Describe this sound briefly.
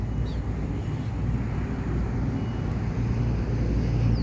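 Diesel-electric locomotives idling.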